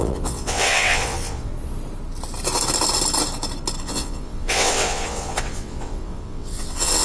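Handfuls of distillation column packing dropped into a stainless steel column tube, clinking and rattling down inside it. About four pours, roughly two seconds apart.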